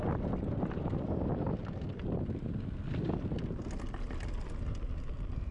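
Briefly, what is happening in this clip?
Mountain bike running fast down a dirt and gravel trail: a steady rumble of wind buffeting the camera microphone and tyres rolling over the ground, with frequent small rattles and clicks from the bike over the bumps.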